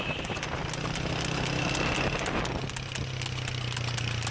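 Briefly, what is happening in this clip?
A cart horse's hooves clip-clopping rapidly on an asphalt road at a fast trot, with a steady low hum underneath.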